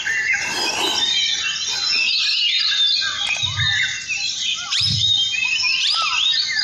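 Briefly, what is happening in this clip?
Several songbirds chirping and calling at once: a busy chorus of short, overlapping chirps and whistled notes, rising and falling in pitch.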